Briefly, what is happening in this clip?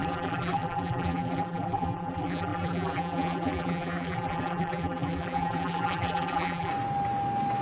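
Tornado wind rushing against a phone's microphone.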